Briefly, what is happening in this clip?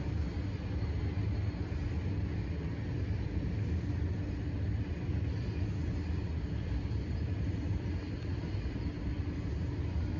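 Norfolk Southern freight train rumbling steadily as its cars roll up the grade, with a faint steady high whine running through it.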